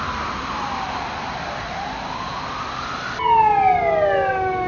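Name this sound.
fire truck siren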